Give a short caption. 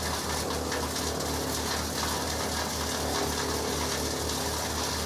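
Först Traxion tracked wood chipper running steadily at full speed while orchard prunings are fed in and chipped. The engine's low drone runs under a dense crunching and cracking of branches, which changes in strength several times as new branches go through.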